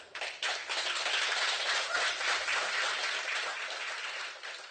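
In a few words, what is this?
applause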